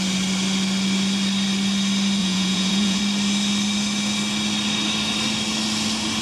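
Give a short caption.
McDonnell Douglas MD-11F freighter's jet engines and whine. A steady high whine runs throughout.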